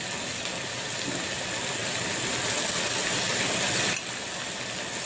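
Sliced water chestnuts and bamboo shoots sizzling in a saucepan on a gas hob, a steady hiss that drops suddenly a little over four seconds in.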